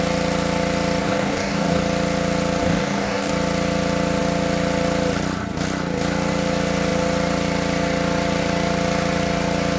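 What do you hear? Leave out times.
Small gasoline engine of a pressure washer running steadily under load, with the hiss of the water spraying from the wand.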